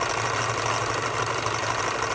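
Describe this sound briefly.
Antique Krauss, Mohr & Co. toy hot air engine running steadily, a fast even mechanical clatter of its piston, linkage and flywheels as it drives a toy mill through a spring belt.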